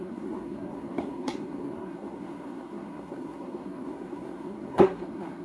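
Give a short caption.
Steady hum from a running MPP Solar inverter, with a faint high whine over it. Over the hum come about half a dozen light plastic clicks and knocks as a communication cable and its plug are handled at the inverter's COM port.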